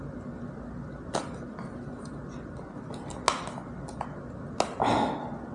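Product packaging being pried open by hand: a few sharp, separate clicks and snaps, with a short rustle about four and a half seconds in.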